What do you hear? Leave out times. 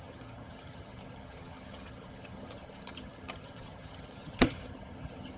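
Trading cards being handled and flipped through by hand: four sharp taps as cards or stacks meet the table, with faint quick flicks of cards sliding past one another between them.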